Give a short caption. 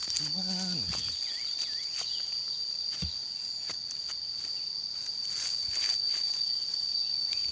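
Insects shrilling steadily in one high, unbroken tone, with scattered rustling footsteps through undergrowth and a few sharp clicks.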